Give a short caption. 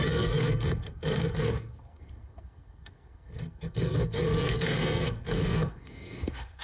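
Flat file rasping along a Husqvarna 372XP's saw chain, drawn in two long passes from the bar tip back along the teeth to file down the rakers (depth gauges), which have not been lowered before.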